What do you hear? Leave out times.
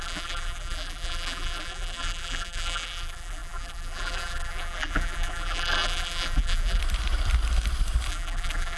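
A snowboard sliding and carving over snow, a steady scraping hiss, with wind buffeting the pole-mounted GoPro's microphone as a constant low rumble.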